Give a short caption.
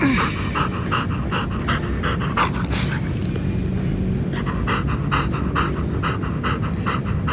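German Shepherd dog panting rapidly and rhythmically with its mouth open and tongue out, cooling down after running.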